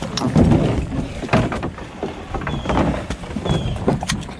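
A canoe being dragged up a steep dirt bank: irregular scraping, rustling and knocking of the hull against earth and dry brush, picked up through the hull by a camera mounted on the boat.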